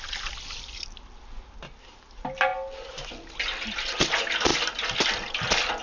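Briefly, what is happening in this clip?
Water splashing and sloshing in irregular bursts.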